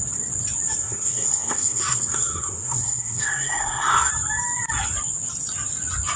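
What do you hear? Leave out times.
A rooster crowing faintly.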